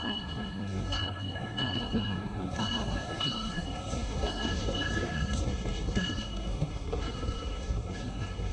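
Small steam locomotive and its train passing close by: a steady low rumble, with a high ringing tone that repeats about every half second.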